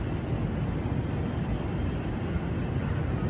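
Steady low rumble of outdoor city ambience heard from a high balcony, with no distinct events.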